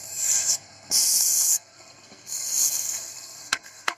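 Bursts of high hiss, then two sharp clicks near the end as the inverter welder's plastic rocker power switch is pressed.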